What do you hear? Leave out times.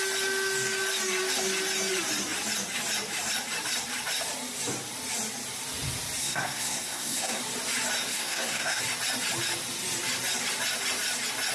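A power tool working wood.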